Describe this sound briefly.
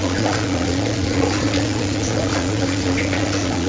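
Steady low electrical hum of running aquarium equipment.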